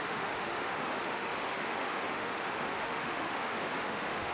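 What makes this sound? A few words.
river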